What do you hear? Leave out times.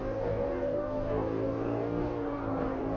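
Aprilia Tuono 1000R's V-twin engine heard from on board, its revs climbing and falling through a run of bends.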